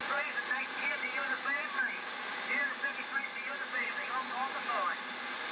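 A distant station's voice coming in over an 11-meter CB radio through a steady wash of static: a long-distance skip signal from New Zealand, thin and narrow in tone, the words mostly buried in the noise. It cuts off suddenly near the end as the transmission drops.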